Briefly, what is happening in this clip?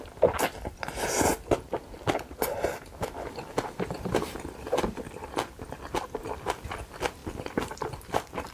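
Close-miked chewing and crunching of a mouthful of bibimbap with raw radish salad and seasoned bean sprouts: many small, irregular crisp crunches and wet mouth sounds. A wooden spoon scrapes and taps in the glass bowl now and then.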